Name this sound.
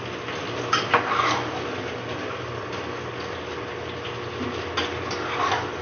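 spatula stirring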